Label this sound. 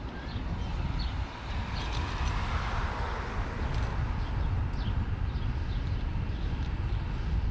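bicycle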